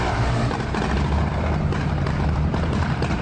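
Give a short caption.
Motorcycle, labelled a Kawasaki KLR, with a very loud exhaust, revving up and down repeatedly as it rides, heard from a car following behind.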